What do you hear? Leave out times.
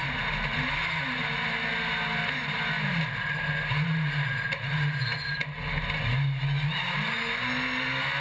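Racing engine heard from an onboard camera, revving up and dropping back again and again as it accelerates and shifts through the course, over constant wind and rolling noise.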